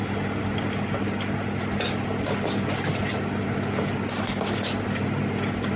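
Scattered light clicks and taps of parts being handled on a bare LS V8 engine block, with two sharper clicks midway, over a steady low hum.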